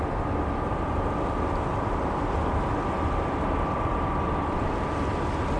Port de Plaisance des Sablons, Saint-Malo, France - Arrival of the ferry at the Saint-Malo seaport 02
Arrival of the ferry at the Saint-Malo seaport
Nice weather, sunny, no wind, calm and quiet sea.
Recorded from the jetty with a H4n in stereo mode.
Motors from the ferry.
Machines from the ramp for passengers.
People passing by, adults and kids talking.
Ramp for passengers